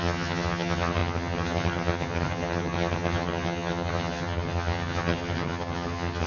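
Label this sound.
wind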